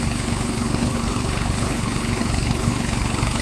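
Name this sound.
sawmill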